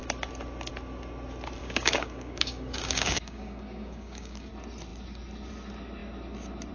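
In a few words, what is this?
plastic packaging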